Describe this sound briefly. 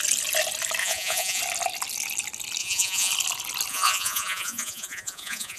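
Water in a glass bowl running and splashing in two long stretches as dried glass noodles (dangmyeon) are put in to soak.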